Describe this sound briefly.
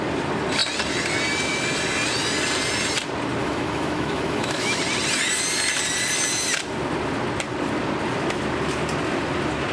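Cordless drill boring out a steering knuckle's caliper bolt hole.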